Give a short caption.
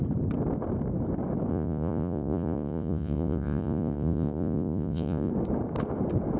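Steady wind noise on the microphone mixed with water sloshing and splashing against a kayak's hull on choppy water.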